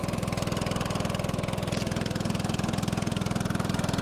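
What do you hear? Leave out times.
Small river boat's motor running steadily under way, a constant low drone with no change in speed, with water rushing past the hull.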